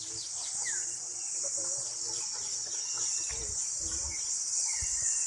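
Steady, high-pitched chorus of insects in the surrounding forest.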